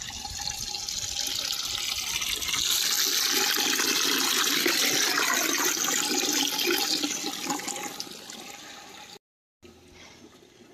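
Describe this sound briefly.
Water running steadily into a metal mug as it fills, growing louder.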